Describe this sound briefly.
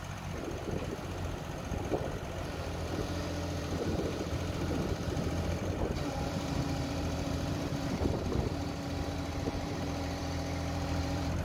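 Takeuchi TB216 mini excavator's three-cylinder diesel engine running steadily while the boom, arm and bucket are worked.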